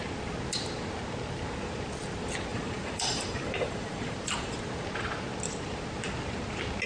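Eating sounds: a handful of light, sharp clicks of a fork against a food tray while picking at sauteed shrimp and chicken, a second or more apart, with soft chewing between them.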